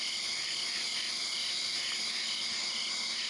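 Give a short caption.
Steady night chorus of calling insects and frogs.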